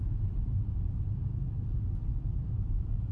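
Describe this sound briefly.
Steady low rumble of a vehicle driving along a road, engine and tyre noise heard from inside the cabin.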